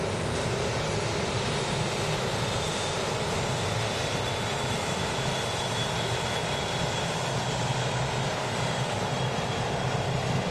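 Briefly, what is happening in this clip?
Allegiant Air McDonnell Douglas MD-83's rear-mounted Pratt & Whitney JT8D turbofans running as the jet taxis past.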